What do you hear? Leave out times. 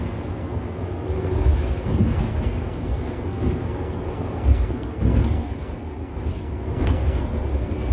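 City bus interior while driving: a steady low rumble of engine and road with light rattles and clicks from the fittings.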